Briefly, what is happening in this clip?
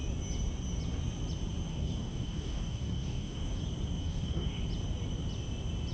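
Tropical garden ambience: insects trill in a steady high whine over a low, even rumble.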